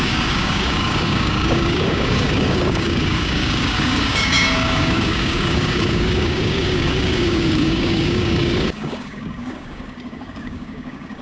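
Small outboard motor on a fishing kayak running steadily under way, its drone wavering slightly in pitch over the rush of water. About eight and a half seconds in it drops suddenly to quieter wind and water.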